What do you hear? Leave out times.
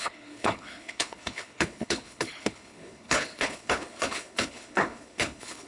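Metal dough scraper chopping through soft dough onto a floured wooden board.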